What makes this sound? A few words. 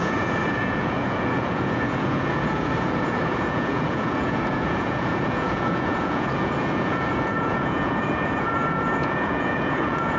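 siren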